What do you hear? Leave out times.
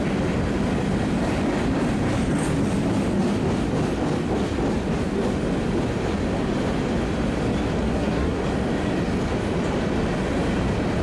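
A train of empty coal hopper cars rolling past in a steady rumble, with the wheels clicking over the rail joints.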